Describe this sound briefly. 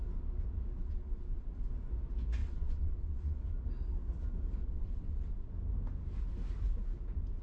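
Electric city tram heard from inside the passenger car while running: a steady low rumble from the wheels and running gear under a faint steady hum, with a few light clicks and rattles.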